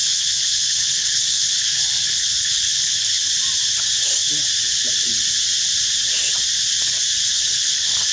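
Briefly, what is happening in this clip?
Steady, high-pitched insect chorus, with a few faint short sounds underneath.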